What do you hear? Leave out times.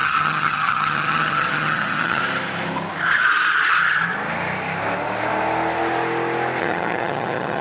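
Ford Mustang drifting: its engine revs rise and fall while the rear tyres squeal and skid.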